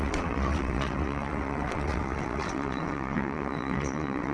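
Steady rumble of an R160A subway car (Alstom-propelled) rolling slowly along a platform, heard from inside the car, with a faint steady hum and a few light clicks.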